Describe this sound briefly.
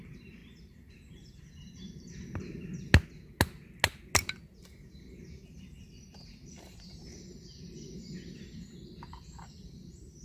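Woodland birds chirping faintly against a low outdoor background, broken by scattered sharp knocks and snaps.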